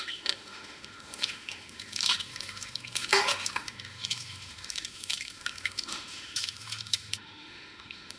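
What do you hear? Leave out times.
Raw chicken pieces being washed by hand in water in a steel bowl: irregular splashing, sloshing and dripping.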